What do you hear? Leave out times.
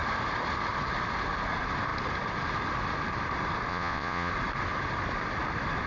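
Steady rush of waterfall water running down a rock face.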